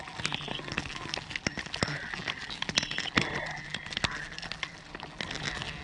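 Gloved hands and clothing scraping, rubbing and knocking against a tree's bark during a climb: an irregular run of sharp scrapes and taps, with a low hum underneath.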